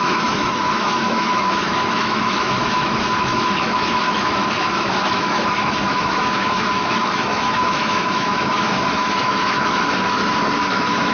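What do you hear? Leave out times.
Bathroom sink faucet running steadily into the basin, with a thin steady tone through the rush of water.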